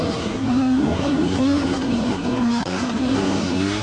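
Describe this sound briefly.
Off-road enduro motorcycle engine revving up and down continuously as the throttle is opened and closed.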